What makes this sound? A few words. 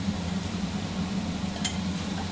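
spoon stirring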